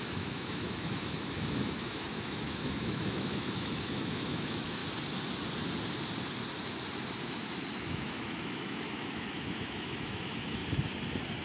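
Waterfall cascading down a rocky slope: a steady rush of falling water. Wind gusts hit the microphone near the end.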